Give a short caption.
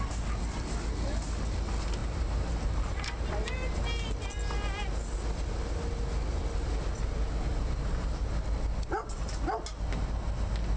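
Dogs whining and yipping now and then over a steady low rumble.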